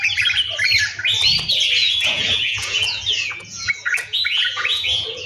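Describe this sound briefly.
Several songbirds chirping and singing at once: a dense chorus of quick, overlapping chirps and whistles, with a couple of brief lulls.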